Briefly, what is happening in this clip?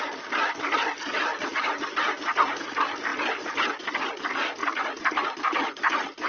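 A cow being milked by hand.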